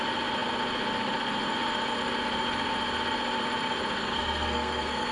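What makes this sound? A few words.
milling machine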